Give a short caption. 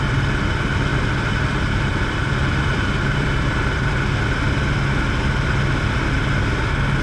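Helicopter in flight, heard from inside the cabin: a steady drone of engine and rotor, with a constant low hum under a steady higher tone.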